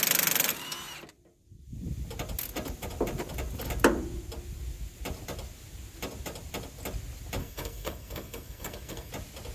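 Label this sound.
power wrench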